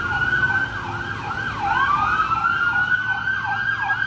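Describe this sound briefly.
Emergency vehicle siren on a city street, wailing in slow rising-and-falling sweeps.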